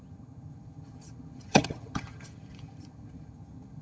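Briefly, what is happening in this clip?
Tennis balls being struck by rackets and bouncing on a court: a string of sharp pops at uneven intervals.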